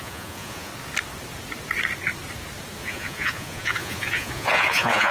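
Small crackles and light clicks of grass being brushed aside and a plastic toy truck being handled, with a louder, denser burst of rustling a little before the end.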